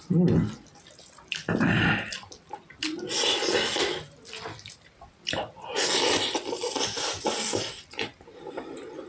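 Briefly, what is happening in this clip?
A person eating noodles close to the microphone: a string of separate slurps and chewing sounds with short pauses between them.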